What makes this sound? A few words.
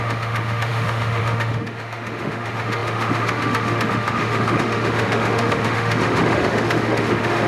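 tractor engine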